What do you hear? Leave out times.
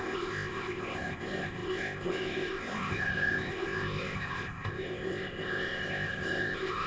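Arctic Cat M7 snowmobile's two-stroke twin engine running under throttle.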